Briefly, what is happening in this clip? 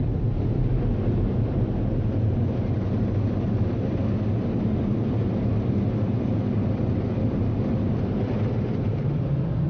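Car wash air dryers blowing hard on the van.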